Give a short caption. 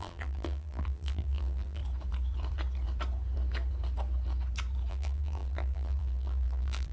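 A person chewing and biting crunchy fried food close to the microphone, with many sharp crunches spread throughout.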